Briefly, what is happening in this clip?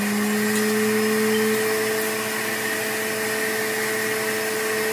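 PowerXL self-cleaning centrifugal juicer motor running steadily with a whine, grinding apple.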